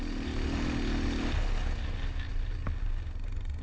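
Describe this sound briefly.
Yamaha Raptor 250 quad's single-cylinder four-stroke engine pulling hard on the throttle round a motocross track.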